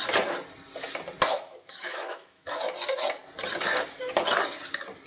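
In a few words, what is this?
ladle and pan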